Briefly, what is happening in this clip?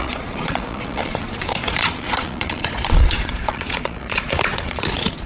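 White paper wrapping crinkling and tearing as a parcel is pulled open by hand: irregular crackles and rustles.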